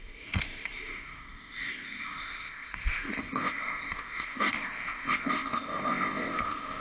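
Dirt bike engine pulling away and accelerating, its pitch climbing in several rising sweeps with drops between them as it shifts up through the gears. Two sharp knocks about half a second in.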